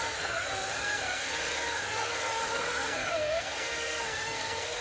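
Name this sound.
chainsaw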